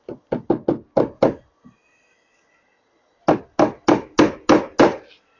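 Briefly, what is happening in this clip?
Claw hammer driving nails through a lead cheek panel into a dormer's timber framing.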